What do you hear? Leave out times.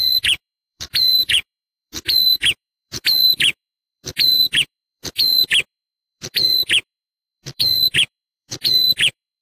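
Tailorbird lure call ('prenjak atas' / 'ciblek klawu'): a sharp, high double chirp with a falling tail.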